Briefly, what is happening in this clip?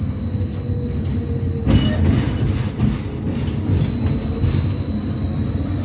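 Belkommunmash BKM 802E tram's electric traction drive whining as it pulls away from a stop.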